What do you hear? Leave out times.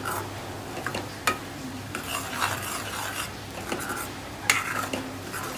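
Steel spoon stirring and scraping thick spinach paste for palak paneer in a kadhai, the paste frying with a light sizzle.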